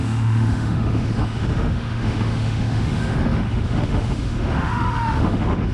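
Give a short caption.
Small fishing boat's motor running steadily under way, with water rushing past the hull and wind buffeting the microphone.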